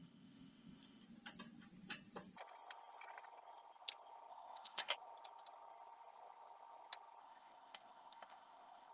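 A few sharp, faint clicks of a screwdriver working screws out of a laser printer's sheet-metal side panel, about five in all, the loudest about three and a half seconds in, over a faint steady hum.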